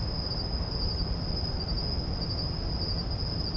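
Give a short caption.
Crickets trilling in a steady, unbroken night chorus, one high, even pitch, over a low rumble of light wind, with a few faint high ticks scattered through.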